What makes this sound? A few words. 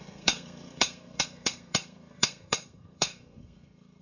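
hammer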